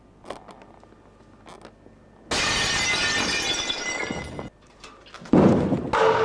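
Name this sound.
crash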